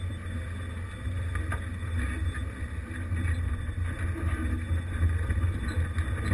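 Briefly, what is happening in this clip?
1988 Jeep Wrangler YJ crawling over a rocky trail: the engine runs with a steady low drone, broken by a few knocks and rattles as the tyres and body go over the rocks.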